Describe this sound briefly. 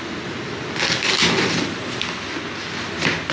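A large cardboard box being opened by hand.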